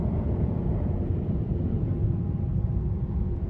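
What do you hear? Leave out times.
A car moving slowly, heard from inside the cabin: a steady low rumble of engine and road noise with a faint constant hum above it.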